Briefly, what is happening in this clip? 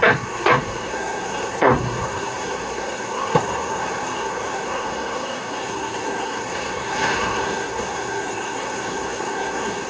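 Hammer nailing wooden wall boards onto a timber frame: about fifteen sharp blows at uneven intervals.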